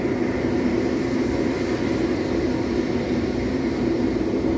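Ocean surf playing through a television's speaker as a steady, even rushing of water.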